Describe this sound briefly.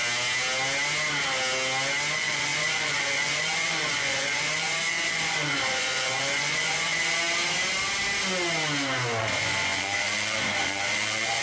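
Supercharged 50cc two-stroke single running on a dyno rig with no load, only the inertia of the system, its carburettor's additional power jets open. The revs keep rising and falling unevenly, with a few deeper dips, over a steady high whine.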